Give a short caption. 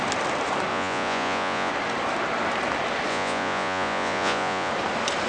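Steady, even hiss of outdoor city street noise, with a few faint clicks scattered through it.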